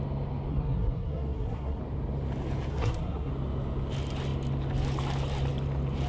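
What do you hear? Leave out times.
Wind buffeting the microphone over a steady low hum.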